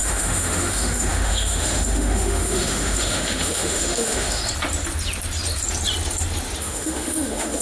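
Domestic pigeons cooing, a run of low coos, with a few short high chirps over a steady low rumble.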